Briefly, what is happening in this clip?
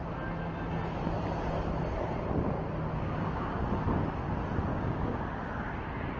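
Road traffic on a busy multi-lane road, a steady wash of passing cars and lorries.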